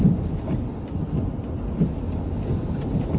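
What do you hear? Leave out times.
In-cabin rumble of a 2007 Suzuki Escudo driving over a rough gravel 4WD track: a steady low drone of engine and tyres with scattered knocks and rattles from the bumps.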